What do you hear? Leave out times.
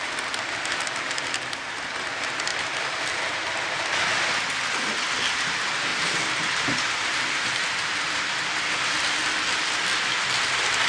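Model freight train rolling past on track: a steady rattling hiss of the cars' wheels on the rails.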